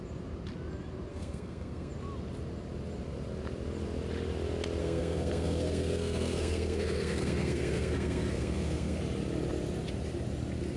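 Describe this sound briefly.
Motor vehicle engines passing by, their sound swelling and fading.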